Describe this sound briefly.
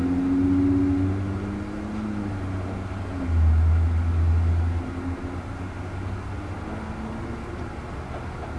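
Low traffic rumble heard from inside a stopped car's cabin.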